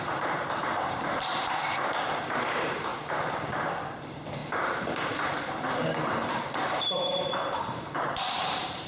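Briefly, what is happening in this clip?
Table tennis balls clicking off rackets and table tops, in irregular runs of sharp strokes and bounces, with voices talking in the background.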